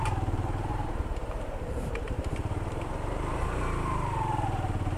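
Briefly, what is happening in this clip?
Motorcycle engine running while riding.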